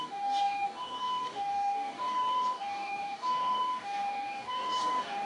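Japanese ambulance's two-tone siren, alternating steadily between a high and a low note about every half second.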